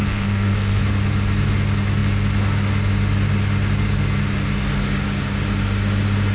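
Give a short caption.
A steady low electrical hum under an even hiss, unchanging throughout.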